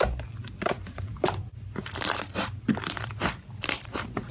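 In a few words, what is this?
slime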